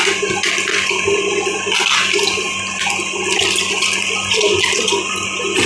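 Crisp cabbage leaves being peeled and torn from a large head by hand, crackling and snapping irregularly, over a faint steady hum.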